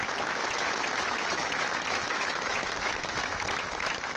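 Large crowd applauding: dense, loud clapping from many hands.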